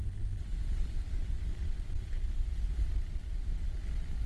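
Heavy wind buffeting on a motorcycle helmet's microphone while riding a Honda NC700X, making a dense, steady low rumble along with road and engine noise. The helmet is a noisy one whose turbulence swamps the microphone.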